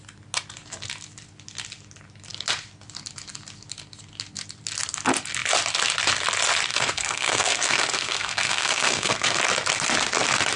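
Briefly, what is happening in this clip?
Thin clear plastic bags crinkling as small packets of diamond-painting drills are handled and pulled apart.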